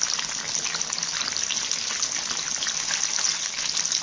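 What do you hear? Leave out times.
Oat-coated chicken pieces deep-frying in hot oil in a pan: a steady sizzle with fine crackling.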